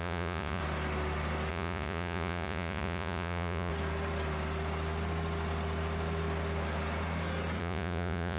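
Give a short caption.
Farm tractor engine running steadily under load, pulling a tillage implement through the soil, with a constant low drone and a steady whine.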